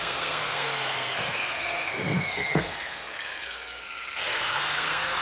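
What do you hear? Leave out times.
Electric angle grinder with its wheel against the steel head of an antique hatchet, grinding off rust and pitting. It runs with a steady high whine.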